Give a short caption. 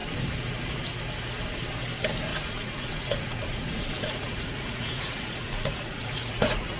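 Chicken pieces frying in oil in a stainless steel pan with a steady sizzle. A metal spoon clinks sharply against the pan several times as the pieces are stirred.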